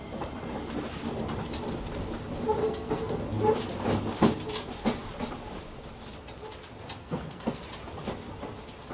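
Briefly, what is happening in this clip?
Shin-Keisei N800 series electric train, heard from inside the car, slowing on the approach to Matsudo terminus.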